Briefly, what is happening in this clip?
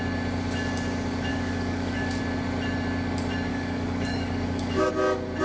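Amtrak Acela Express trainset running in along the platform with a loud, steady electric hum and whine from its power car.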